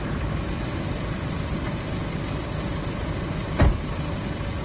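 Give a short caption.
A motor vehicle engine idling with a steady low rumble.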